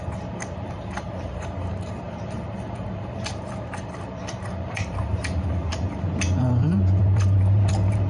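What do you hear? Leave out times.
Close-up eating sounds: a man chewing sesame chicken, with wet mouth clicks and a plastic fork picking at a plastic takeout container, over a steady low hum.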